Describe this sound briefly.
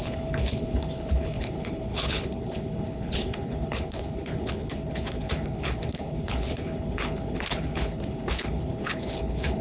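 Home kitchen cooking sounds: light clicks and taps of handling over a low steady hum.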